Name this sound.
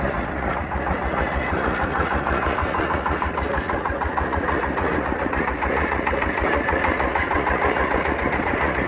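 engine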